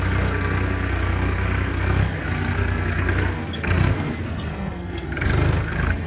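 A vehicle engine running steadily at idle, then rougher and uneven, with short louder swells about four seconds in and again near six seconds.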